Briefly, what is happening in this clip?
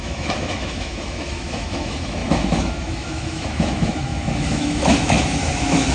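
Enshu Railway 1000-series electric train (unit 1001F) pulling into a station: the wheels click over rail joints as it passes, and a whine falls steadily in pitch as it slows.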